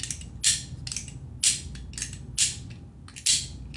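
The spring-loaded hammer of a 3D-printed flare gun replica is cocked and let fall again and again. It gives five sharp plastic snaps about a second apart, with faint clicks between them as it is drawn back. The hammer and its spring are working.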